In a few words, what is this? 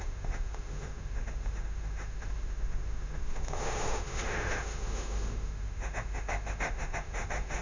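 pastel pencil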